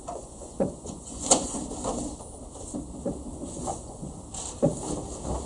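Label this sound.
handling noise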